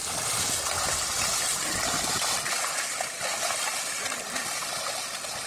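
A pair of bullocks wading through flooded paddy mud while levelling the field, with steady sloshing and splashing of water and occasional sharper splashes. The heavier low sloshing eases about halfway through.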